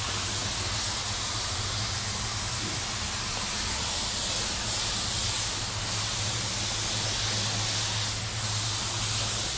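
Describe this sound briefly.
Walcom Carbonio Evo gravity-feed spray gun with a 1.2 tip, fed at 30 psi, hissing steadily as it sprays a coat of paint in passes, the hiss swelling and easing slightly as it goes. A steady low hum sits underneath.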